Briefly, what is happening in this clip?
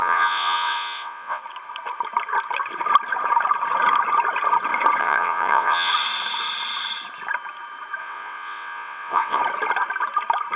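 Diver breathing through a scuba regulator underwater.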